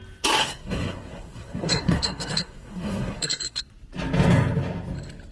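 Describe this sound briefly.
Irregular knocks, clanks and scraping as a steel box wood stove and its stovepipe sections are handled and set down on gravel.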